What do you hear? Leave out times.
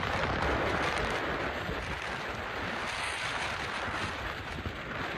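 Union Pacific freight train's cars rolling past, a steady rumble of wheels on rail, with wind buffeting the microphone.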